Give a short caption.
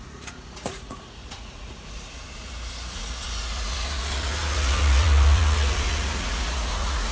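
A motor vehicle passing close by.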